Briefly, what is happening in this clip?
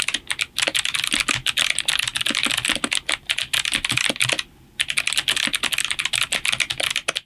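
Fast typing on Kailh Crackle Ice clicky box switches under GMK ABS Cherry-profile keycaps, on an FR4 plate in a Tofu60 aluminum case: a dense clatter of crisp clicks.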